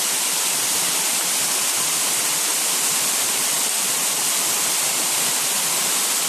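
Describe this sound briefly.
A 30-foot waterfall pouring down a rock face and splashing into a shallow pool: a steady rush of falling water, heavy in hiss.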